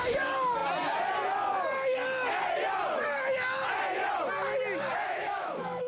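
Many voices shouting and cheering together at once as a team celebrates, starting to fade out near the end.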